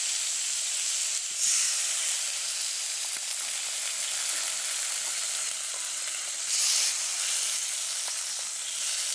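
Sliced pork and onions sizzling as they stir-fry in a wok on a portable gas burner, stirred with chopsticks. The sizzle swells louder about one and a half seconds in and again about six and a half seconds in.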